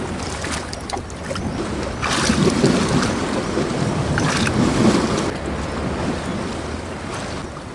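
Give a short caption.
Shallow seawater lapping and splashing among shoreline rocks, with a person wading and working his hands in it.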